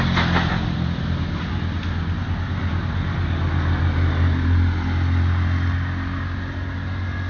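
An engine running steadily with a low hum, a little louder around the middle and easing off near the end.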